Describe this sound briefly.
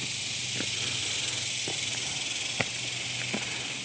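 Steady high-pitched chorus of insects in the brush, with scattered light clicks and crunches of footsteps on a dirt and gravel trail.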